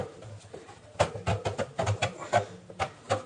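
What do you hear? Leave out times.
Irregular sharp clicks and knocks from a bug zapper's plastic-coated wire cage and plastic housing being handled and shifted.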